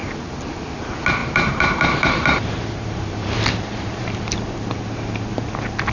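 A spoon clinking against a small stainless steel saucepan: about five quick ringing knocks in a little over a second, followed by a faint low hum.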